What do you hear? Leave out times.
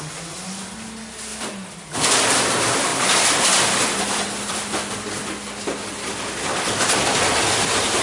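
Rear-loader garbage truck's hydraulic packer crushing hard objects in the hopper: the engine revs up and back down.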